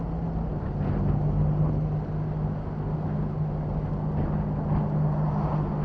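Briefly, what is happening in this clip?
1953 MG TD Mark II's four-cylinder engine pulling the car along the road, heard from the open cockpit together with exhaust and road noise.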